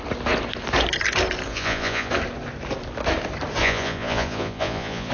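Handling noise from a phone being carried: irregular small clicks and rustling, with a few light knocks.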